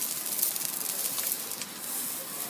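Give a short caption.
Batter and egg sizzling on a flat iron street-food griddle, with sharp clicks and taps scattered through it as a metal spatula and a metal seasoning shaker knock against the griddle.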